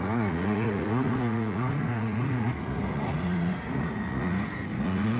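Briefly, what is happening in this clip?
Vintage motocross motorcycle engines revving hard on a dirt track, their pitch rising and falling again and again as riders open and close the throttle through the turns.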